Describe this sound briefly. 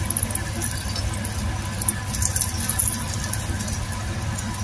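Margarine sizzling faintly in a non-stick frying pan around a wrapped kebab on low heat, with fine scattered crackles and pops.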